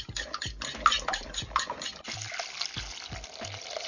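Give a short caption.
Wire whisk beating eggs and sugar in a mixing bowl.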